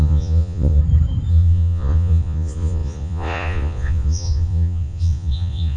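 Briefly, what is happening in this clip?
A long-tailed macaque eating chunks of orange-fleshed fruit.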